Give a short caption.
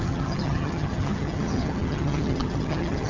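Busy city street ambience: a steady low rumble with scattered light ticks and taps.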